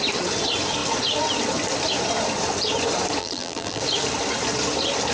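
Baby chicks peeping: scattered short chirps that fall in pitch, about two a second.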